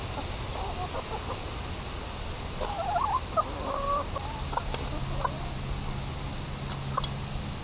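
Domestic hens clucking as they forage. A run of wavering clucks comes about two and a half seconds in, followed by a few short single clucks.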